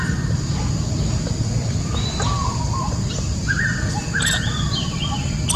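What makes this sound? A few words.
bird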